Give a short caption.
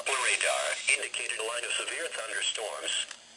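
Speech from a weather radio: a broadcast voice reading a severe thunderstorm warning, in phrases with short pauses.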